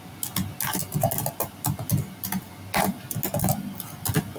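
Typing on a computer keyboard: irregular keystrokes with short pauses between them, one sharper stroke about three seconds in.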